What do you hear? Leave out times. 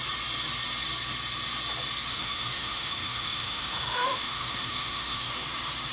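Tap water running steadily into a sink, an even hiss with no break.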